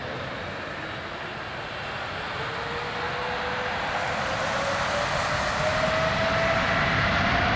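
Twin GE90 turbofans of a Boeing 777-200LR spooling up for takeoff: a rising whine over a heavy jet roar that grows steadily louder as thrust builds at the start of the takeoff roll.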